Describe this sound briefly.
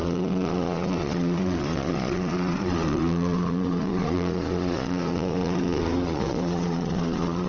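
Toro self-propelled lawn mower's single-cylinder engine running steadily while it cuts overgrown grass and weeds.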